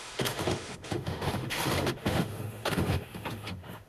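VCR mechanism loading and threading a VHS cassette: a run of clicks and clunks over a low motor hum that dies away near the end.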